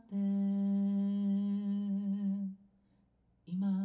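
A man's voice holding one long sung note at a steady pitch, which stops about three seconds in. A short second note begins near the end.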